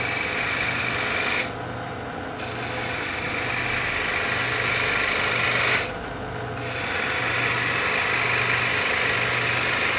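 Shallow fluted spindle gouge cutting a wooden spindle turning on a lathe at 1800 RPM: a steady hiss of wood being cut over the hum of the lathe motor. The cutting noise stops briefly twice, about one and a half seconds in and about five and a half seconds in, then resumes.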